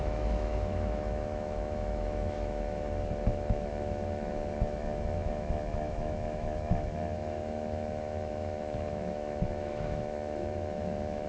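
Steady electrical hum, several tones held together over a low rumble, with a few faint clicks.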